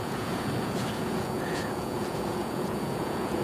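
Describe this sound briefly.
Breath blown in short bursts onto a smouldering tinder nest of paper tissue, lit from char cloth, to coax it into flame.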